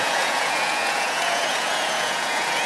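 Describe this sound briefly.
Large open-air festival crowd applauding, with cheers and shouts mixed in.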